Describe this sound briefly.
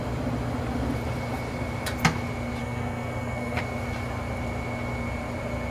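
Electric potter's wheel running steadily, its motor giving a low hum with a thin high whine. One sharp click late on.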